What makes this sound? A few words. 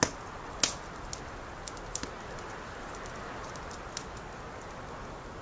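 fireplace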